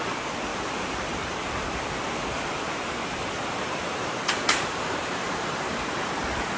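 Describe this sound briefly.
Shallow river running over rocks and rapids: a steady hiss of rushing water.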